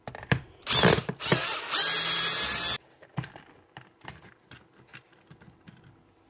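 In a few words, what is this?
power tool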